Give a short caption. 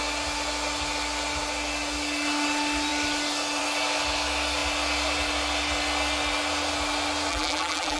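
Handheld electric air blower running steadily, an even rush of air with a constant motor whine.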